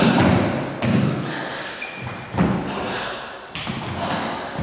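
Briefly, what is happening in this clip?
Stage-combat fight routine: irregular thuds and slaps of feet stamping, blows landing on bodies and bodies hitting a studio floor.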